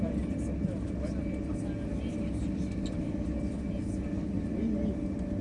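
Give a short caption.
Steady low rumble of a Thalys TGV high-speed train running at speed, heard inside the passenger car, with passengers talking in the background.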